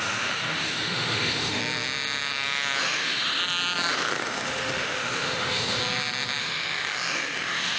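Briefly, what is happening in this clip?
Small internal-combustion model engine of a 1950s-style IC rail car buzzing at high pitch as the car laps the rail track.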